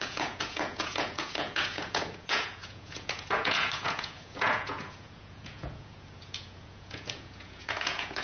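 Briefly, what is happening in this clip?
A deck of fortune-telling cards being shuffled by hand.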